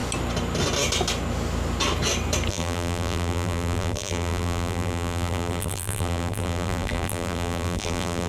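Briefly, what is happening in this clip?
Irregular light clicks and taps from ironing clothes, bunched in the first part and sparser later, over a steady low hum.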